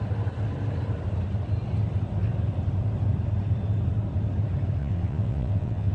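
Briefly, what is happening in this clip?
A boat's engine running with a steady low drone, mixed with the rush of wind and water.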